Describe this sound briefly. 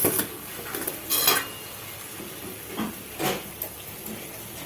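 Steel spoon scraping and clinking against a metal pot as chicken is stirred while it fries down on a low flame, over a faint steady sizzle.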